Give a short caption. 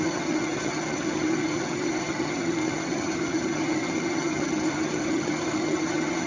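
Countertop blender running steadily with a constant motor hum, puréeing a tomato, pepper, onion and mushroom sauce into a liquid.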